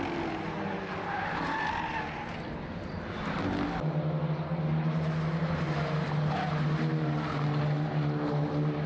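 A pack of touring race cars running through a corner, several engines revving up and down over each other. About halfway through the sound changes abruptly, and then a steady engine drone dominates.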